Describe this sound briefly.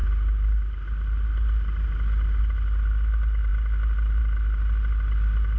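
Paramotor engine and propeller running steadily under power.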